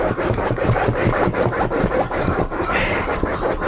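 Dog pawing and scratching at the fabric seat cushion of an upholstered armchair: a dense run of quick scratches, digging to fluff up the seat.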